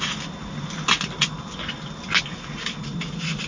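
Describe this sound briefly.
Small wood fire burning in an open fireplace.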